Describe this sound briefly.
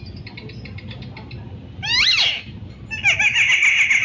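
Sulawesi myna (raja perling) calling loudly: a varied run of short whistles, upward and downward sweeps and harsh chattering notes.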